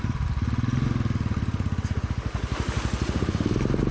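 Motorcycle engine chugging at low speed as the bike rides into a shallow stream, with water splashing and gravel crunching under the tyres in the second half.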